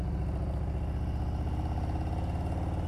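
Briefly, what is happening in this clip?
Harley-Davidson CVO Road Glide's Milwaukee-Eight 117 V-twin running under way with a deep, even exhaust pulse.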